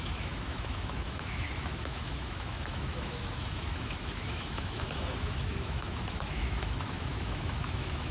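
Footsteps on a wet paved garden path after heavy rain, with a low rumble of walking, scattered sharp drips of rainwater at irregular moments and faint bird calls.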